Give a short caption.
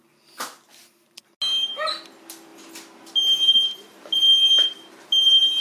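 Smoke alarm beeping.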